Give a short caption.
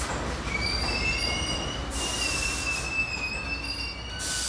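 New York City subway train pulling into a station.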